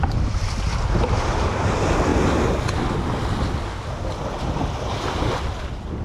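Wind buffeting the microphone with a rough rumble, over the wash of sea waves.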